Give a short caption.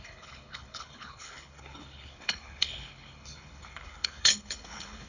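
Metal spoon clinking and scraping against a china plate as it is pushed through mussels in broth.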